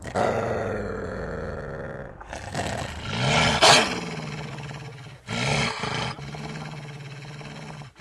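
Deep, rough animal roaring in several long bouts, loudest about three and a half seconds in.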